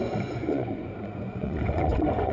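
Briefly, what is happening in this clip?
Scuba diver's exhaled air bubbling and rushing, recorded underwater.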